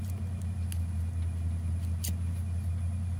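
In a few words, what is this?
motor hum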